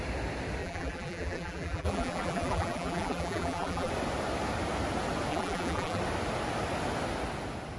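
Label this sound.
river, motorcycle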